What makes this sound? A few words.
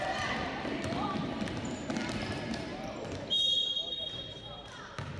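basketball game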